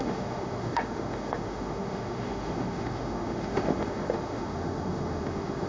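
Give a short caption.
Steady low background hum broken by four sharp clicks or taps.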